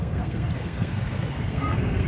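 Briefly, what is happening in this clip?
Steady street noise with a low engine hum from nearby vehicles, and faint voices in the background.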